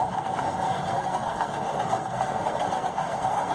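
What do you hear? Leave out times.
A steady machine drone with a constant hum, unchanging throughout.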